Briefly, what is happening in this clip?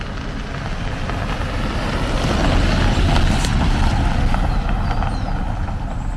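Subaru Forester SJ driving on a gravel mountain track: engine and tyre noise on the gravel build up as it comes close and passes.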